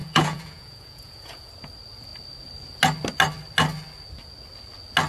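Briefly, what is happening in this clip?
Hammer striking a chisel to cut a hole in a bamboo pole.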